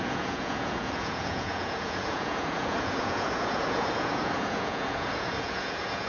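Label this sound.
electric locomotive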